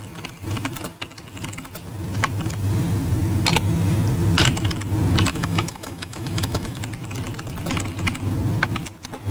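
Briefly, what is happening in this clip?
A few faint, scattered computer-keyboard keystrokes, typing a short message, against near silence.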